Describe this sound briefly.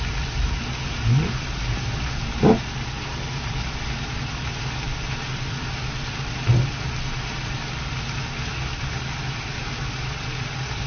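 Pan of minced meat, onion and tomato sauce sizzling steadily on the hob, broken by a few brief sounds.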